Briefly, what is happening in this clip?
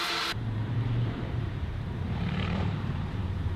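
Car wash vacuum running steadily with a fixed whine, its nozzle drawn over a fabric convertible top.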